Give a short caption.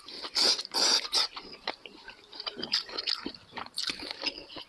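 A person eating wide noodles with chopsticks close to the microphone, chewing and slurping in quick irregular smacks.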